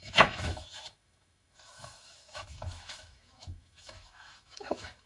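Pages of a K-pop album photobook being turned and handled: paper rustling with light knocks, the loudest about half a second in, then softer scattered rustles.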